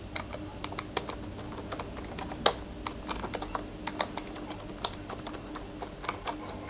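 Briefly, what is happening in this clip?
Computer keyboard keys clicking irregularly as they are typed on, close to the microphone.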